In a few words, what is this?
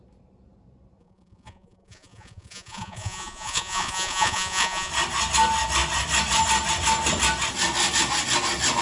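hacksaw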